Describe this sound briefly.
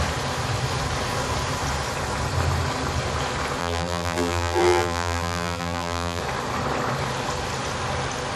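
Fafda strips deep-frying in hot oil in a steel pan: a steady sizzle and bubbling.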